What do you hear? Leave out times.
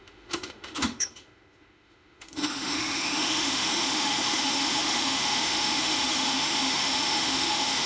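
Electric stand mixer with a wire whisk whipping fresh cream. A couple of clicks as the speed knob is turned.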